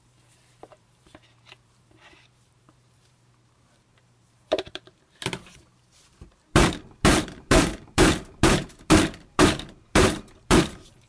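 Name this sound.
soap mold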